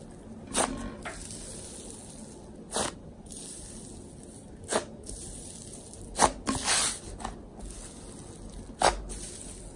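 Inflated slime squeezed and poked by fingers, its trapped air bubbles popping in sharp crackles and squishes: the slime's "sizzles". About ten pops at irregular intervals.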